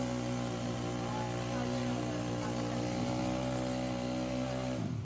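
Yamaha Mio drag scooter's big-bore single-cylinder engine with a 66 mm piston and open exhaust, held at steady high revs while the rear tyre spins in a burnout on wet tarmac. The revs fall away and the engine goes quiet about four and a half seconds in.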